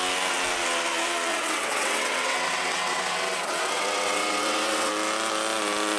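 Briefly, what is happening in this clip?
NR-200 miniature two-cylinder four-stroke gasoline engine running on the bench with a high, buzzing note.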